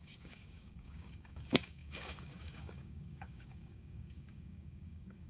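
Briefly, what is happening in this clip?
Footsteps and rustling in dry leaves on a forest floor.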